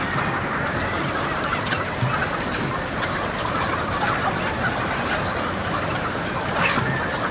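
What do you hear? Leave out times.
A large flock of chickens clucking and squawking all at once in a dense, steady din. Now and then a longer call stands out, a rooster crowing.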